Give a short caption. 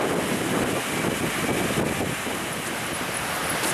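Steady rushing noise of water falling down a cascading water feature, mixed with wind on the microphone.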